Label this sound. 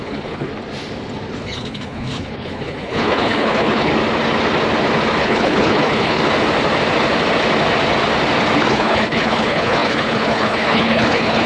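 truck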